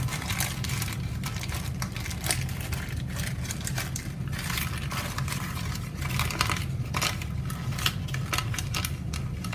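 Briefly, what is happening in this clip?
Sheet of brown paper, folded into many layered pleats, crinkling and crackling in irregular small bursts as the hands squeeze and shape it, over a steady low hum.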